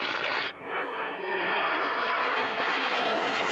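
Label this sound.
propeller aircraft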